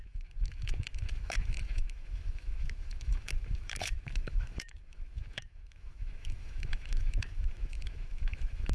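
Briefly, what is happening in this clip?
Rumbling handling noise from a GoPro in a dog's back-harness mount as a Labrador retriever moves, broken by many irregular sharp knocks and clicks from the camera and mount jostling.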